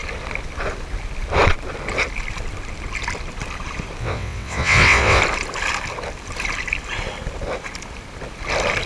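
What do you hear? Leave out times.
Seawater sloshing and splashing around a camera held right at the waterline, with scattered sharp knocks against the housing.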